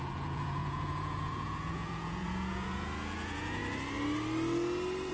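Pickup truck engine revving hard during a burnout, the rear tyres spinning in smoke. The revs climb for several seconds, then drop away shortly before the end.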